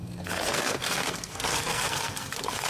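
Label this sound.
chewing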